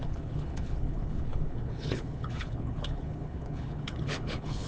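Eating and utensil sounds: chopsticks and plastic spoons clicking and scraping against disposable plastic food containers, a few light taps and short scrapes over a low steady hum.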